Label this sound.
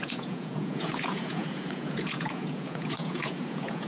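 clicks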